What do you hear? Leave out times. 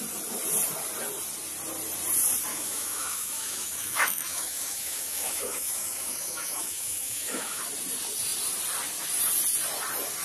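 Pressure-washer water spray hissing as it is sprayed against a car's underside and body panels.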